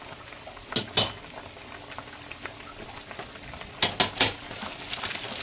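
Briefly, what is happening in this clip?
Breaded pork cutlet frying in hot oil in a pan: a steady sizzle and bubbling. Metal tongs click against the pan a few times.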